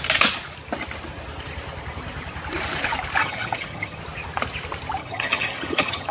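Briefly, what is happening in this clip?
Water sloshing and splashing in irregular bursts as a person wades waist-deep through a stream.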